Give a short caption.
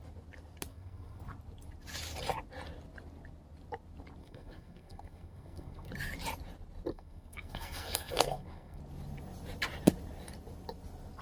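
Biting into and chewing frozen watermelon close to the microphone.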